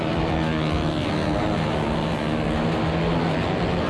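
Motorcycle engine running hard as the rider circles the vertical wooden wall of a well-of-death drum, a loud steady drone whose pitch swells and falls as the bike sweeps around.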